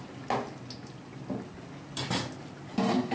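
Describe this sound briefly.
Metal ladle knocking and scraping against a steel kadai while stirring a pot of boiling pea sundal: a series of irregular clinks and knocks.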